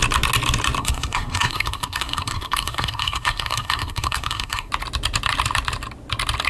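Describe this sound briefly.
Steady, fast typing on a computer keyboard.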